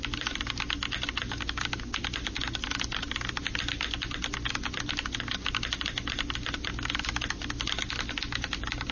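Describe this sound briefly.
Steady, continuous typing on a Polygon 65% custom mechanical keyboard with lubed Durock stabilizers, switches lubed with 205g0 and GMK keycaps: a dense run of keystroke clacks with no pauses.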